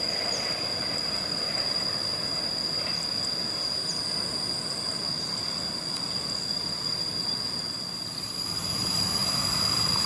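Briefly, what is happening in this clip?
Outdoor ambience with insects droning steadily at a high pitch.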